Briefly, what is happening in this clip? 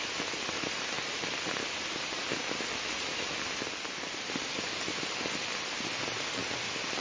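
Steady rain falling on a sheet of standing water and on the leaves of a shrub, an even, unbroken hiss of countless drops.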